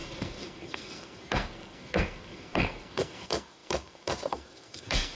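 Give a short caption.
A hand tool striking wood again and again.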